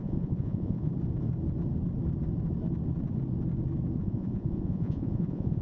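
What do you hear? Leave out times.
Steady, low cabin drone of a Boeing 777-300ER airliner descending, the airflow and engine noise heard inside the cabin at a window seat.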